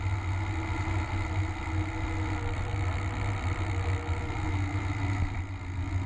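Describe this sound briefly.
Steady wind noise buffeting the microphone of a camera on a moving mountain bike, mixed with the hum of knobby tyres rolling on asphalt.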